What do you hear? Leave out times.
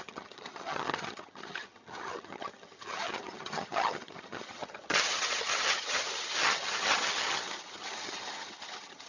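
Tent fabric rustling and crinkling, with scattered clicks and knocks, as a tent is pitched.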